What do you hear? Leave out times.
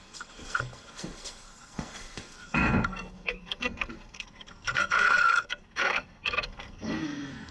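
Clinks, knocks and scraping of metal engine parts and tools being handled.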